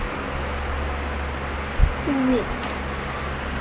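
Steady room background noise with a low hum. A single soft knock comes about two seconds in, followed by a brief gliding tone that dips and rises.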